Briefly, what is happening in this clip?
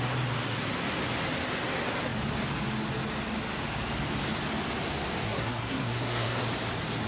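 Busy road traffic on a wet street: a steady hiss of tyres on wet asphalt, with engines humming underneath.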